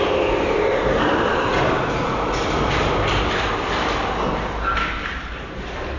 automatic doorway at the main entrance, visitors
the city, the country & me: september 6, 2012
6 September 2012, 13:00